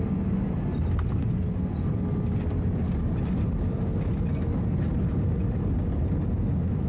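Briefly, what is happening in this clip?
Airbus A320 heard from inside the cabin on touchdown and landing rollout: a steady, loud roar of engines and rushing air, with a low hum that drifts slightly in pitch and a few faint rattles.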